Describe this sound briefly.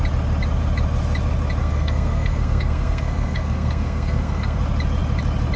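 Semi-truck diesel engine idling steadily, heard from inside the cab.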